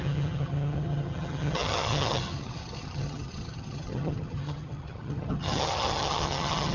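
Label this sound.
boat engine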